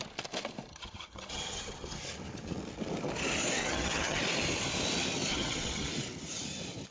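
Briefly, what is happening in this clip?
HPI Savage Flux RC truck on a 4S LiPo, its brushless motor whining and its tyres churning snow as it drives.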